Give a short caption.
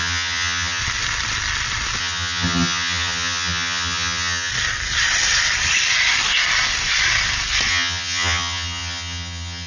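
Chopped mushrooms sizzling in a black steel frying pan over wood embers.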